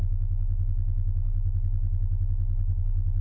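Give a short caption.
Polaris RZR side-by-side's engine running under way along a dirt trail, heard from the seat.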